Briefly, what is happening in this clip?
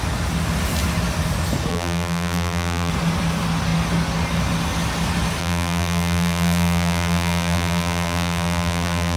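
A 2016 GMC Sierra 1500 Denali's V8 engine idling steadily, heard close to the truck.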